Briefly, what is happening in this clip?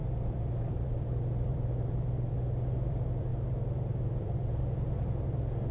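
Scania P410 truck's engine running steadily with road rumble while driving, heard from inside the cab.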